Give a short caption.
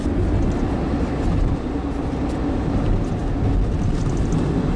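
Steady engine and road rumble of a car driving along, heard from inside the cabin.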